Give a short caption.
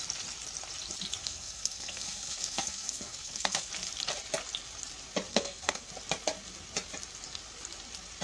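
Sliced onions and green chillies sizzling in hot oil in an unglazed clay pot, with a metal spoon scraping and clicking against the pot as they are stirred.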